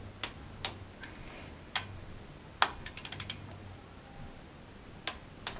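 Sharp clicks from a small ratcheting torque wrench and socket as clutch pressure-plate bolts are brought up to 6 foot-pounds. The clicks come singly, about a second apart, with a quick run of ratchet clicks about two and a half seconds in.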